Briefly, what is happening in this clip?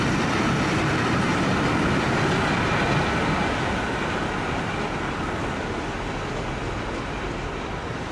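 A train rumbling and clattering past on the rails.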